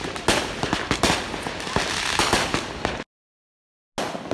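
Fireworks going off: a dense, continuous stream of bangs and crackling pops. Near the end the sound drops out completely for about a second, then the popping resumes.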